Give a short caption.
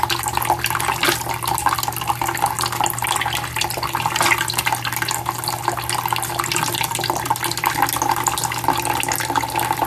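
A thin stream of tap water running into a plastic bowl of water in a sink, with irregular splashing as a violet lovebird bathes and flaps in the bowl.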